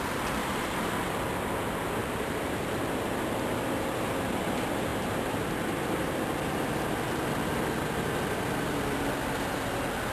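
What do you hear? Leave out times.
Heavy tractor-trailer hauling a railway car approaching slowly.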